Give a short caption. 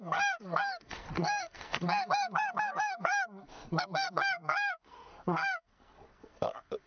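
Snow goose calling.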